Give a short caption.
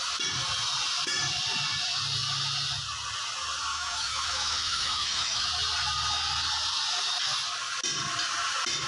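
Steady sizzling hiss of workshop noise.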